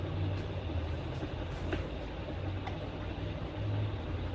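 Motor oil glugging from a quart bottle through a funnel into a car engine's oil filler, with soft uneven low gurgles over a steady background hum.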